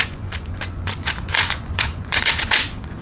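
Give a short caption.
Moyu RS3M 2020 magnetic 3x3 speed cube being turned fast in a timed solve: rapid, irregular plastic clicks and clacks of the layers turning, in quick clusters broken by short pauses.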